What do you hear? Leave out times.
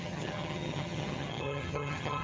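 Road traffic with vehicle horns.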